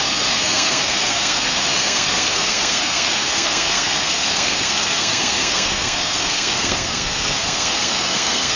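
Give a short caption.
Waterfall pouring down a rock face close by: a loud, steady rush of falling water.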